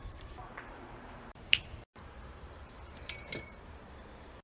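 Light knocks and clicks of a wooden folding stool and broom handles being handled, over a low steady hum. There is a louder knock at the start, and the sound drops out briefly twice.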